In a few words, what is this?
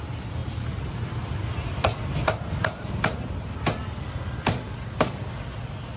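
cleaver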